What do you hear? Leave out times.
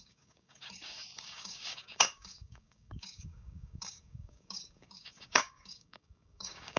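Sledgehammer striking steel wedges driven into a row of drilled holes in a granite block, splitting the stone by the plug-and-feather method.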